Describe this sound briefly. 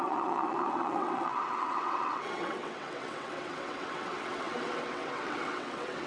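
Radio-controlled scale construction machines running.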